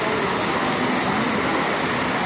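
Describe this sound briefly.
Steady rush of water showering down from an overhead pipe onto an elephant's back and splashing into the muddy ground beneath it, with a crowd chattering.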